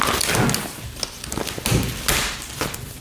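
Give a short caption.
A collapsible fabric softbox being unfolded and opened out: its cloth rustles, with several sharp clicks and knocks as it is handled.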